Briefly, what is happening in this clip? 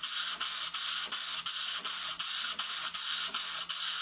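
Small homemade prototype steam engine running steadily.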